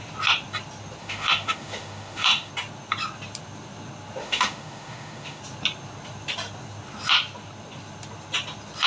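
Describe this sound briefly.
Kitchen knife slicing a peeled potato on a plastic cutting board.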